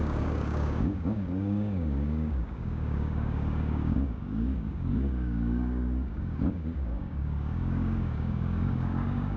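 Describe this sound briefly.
Kawasaki Z900's 948 cc inline-four engine heard from the rider's seat. It runs steadily.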